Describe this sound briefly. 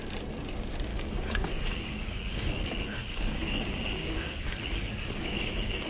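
Mountain bike being ridden fast down a dirt flow trail: a steady rumble of tyres and air rushing past, with scattered clicks and rattles from the bike over bumps.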